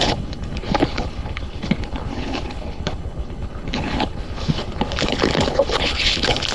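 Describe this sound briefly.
Cardboard shipping box being opened by hand and a boxed tent slid out of it.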